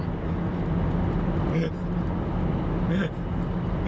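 Steady road and engine drone inside a moving car's cabin, a low rumble with a constant hum.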